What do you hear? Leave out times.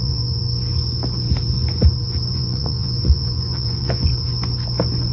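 A steady high-pitched whine over a low hum.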